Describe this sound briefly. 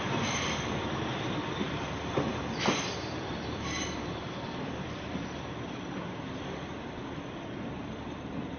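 Red KiHa 40-series diesel railcars running past and pulling away along the track, with a steady rumble of engine and wheels.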